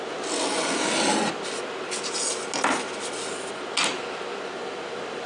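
Utility knife blade scraping along the edge of a copper-clad circuit board blank, scoring it to size: one scrape of about a second near the start, followed by two sharp knocks about a second apart.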